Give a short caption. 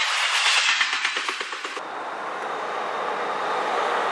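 Double-stack container train passing close, with steady wheel and rail noise and clacking over rail joints. After a cut, a freight train led by a GE ES44AH diesel approaches, its rumble building.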